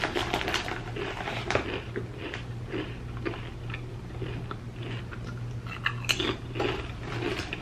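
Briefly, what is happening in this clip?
A person biting into and crunching potato chips with the mouth close to the microphone.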